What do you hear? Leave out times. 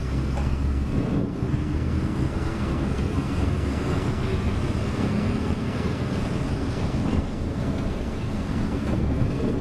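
Inside a Mercedes-Benz O-500M intercity bus on the move: the diesel engine running under road noise.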